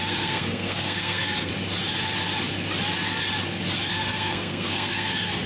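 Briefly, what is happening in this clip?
UV flatbed printer's print-head carriage shuttling back and forth across the bed while printing.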